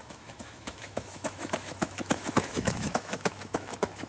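Running footsteps on a woodland floor, quick sharp steps that grow louder and faster about a second in.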